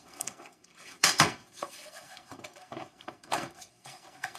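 Metal parts being worked loose from a power washer on a workbench: two sharp metallic clanks a little over a second in, then scattered lighter knocks and clicks.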